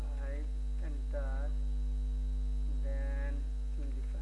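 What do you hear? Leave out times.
Steady electrical mains hum with a buzzy row of overtones, picked up on the recording. Faint snatches of a voice come in a few times.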